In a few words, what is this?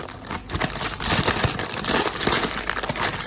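parchment paper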